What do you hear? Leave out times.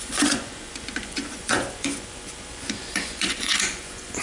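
A hooked piece of wire tapping and scraping inside the plastic fuel tank of an Echo SRM-230 string trimmer as it is fished around for the fuel filter: faint clicks at irregular intervals.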